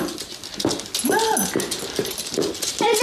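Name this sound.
dog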